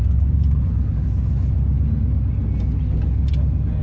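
First-generation Dodge pickup's engine running steadily at low speed, a low drone heard from inside the cab as the truck wades through deep water.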